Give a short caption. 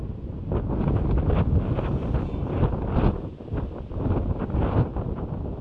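Strong wind gusting and buffeting the microphone with a deep, rumbling noise.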